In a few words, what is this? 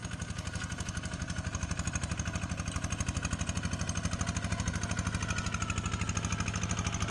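walking tractor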